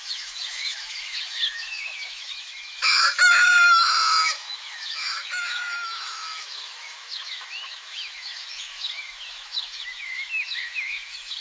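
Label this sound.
chicken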